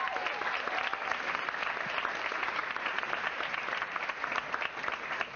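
Audience applauding steadily in a hall, the clapping easing off at the end.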